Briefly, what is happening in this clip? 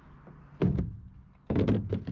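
Hollow plastic knocks and thuds as a plastic storage tub is set down into a plastic kayak's centre hatch: one sharp knock.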